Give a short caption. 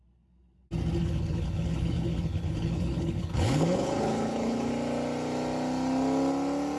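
Turbocharged 4.6-litre two-valve V8 of a New Edge Mustang GT making a drag-strip pass.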